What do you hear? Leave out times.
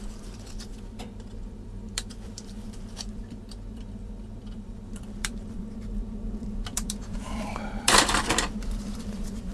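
Small scattered clicks of hard plastic kit parts being cut from the sprue with sprue cutters and handled on a cutting mat.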